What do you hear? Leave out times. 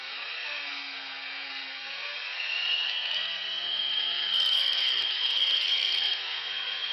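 Housing router (a carpentry dado-cutting router on a rail carriage) running and cutting a housing slot in a timber beam: a high motor whine over the rush of the bit in the wood.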